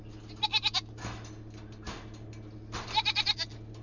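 Young goat bleating twice, each call about half a second long with a wavering pitch, as it is shut in a kennel for the first time. A steady low hum runs underneath.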